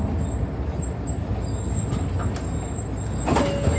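Inside a city bus moving slowly: the engine runs with a steady low hum under a thin high whine. There are a few light clicks, and a short hiss comes about three and a half seconds in.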